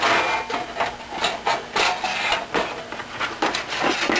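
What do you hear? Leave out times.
Thin sheet-metal panels of a flat-pack firebox stove being handled and fitted together: many light clinks and taps.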